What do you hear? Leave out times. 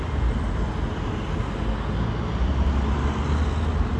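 Steady low rumble of city traffic, with a distant electric commuter train coming slowly along the tracks.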